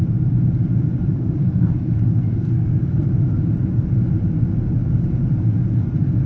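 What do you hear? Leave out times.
Steady low rumble of engine and airflow noise inside the cabin of a Boeing 777-200 airliner on final approach, with a faint steady higher tone above it.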